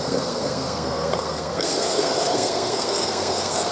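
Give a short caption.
Gauge 1 model steam locomotive running with a train.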